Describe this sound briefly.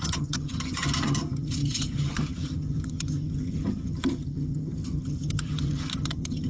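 Stainless steel canteen cup and wood stove being handled: scattered metal clinks, ticks and scrapes over a steady low hum while water is heated on the stove top.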